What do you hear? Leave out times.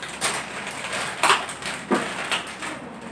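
Plastic ramen sauce sachet being crinkled and torn open by hand: a few short, sharp rustles.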